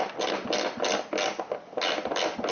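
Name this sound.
screwdriver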